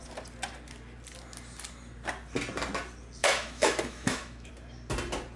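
Foil-wrapped hockey card packs and a card tin being handled: a series of short rustling, crinkling bursts, loudest about three to three and a half seconds in, with a last cluster near the end.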